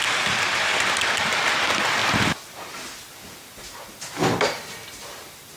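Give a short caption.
Model train freight cars rolling past close by: a steady rushing clatter of small wheels on the track.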